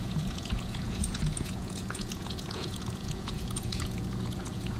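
Pomsky licking and chewing frozen strawberry cubes on a plate: faint, scattered wet clicks and ticks. A low steady hum runs underneath.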